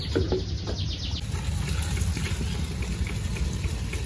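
Tap water running from a hose into a plastic bucket of leafy greens, over a steady low rumble. A short, fast chirping trill sounds in the first second or so.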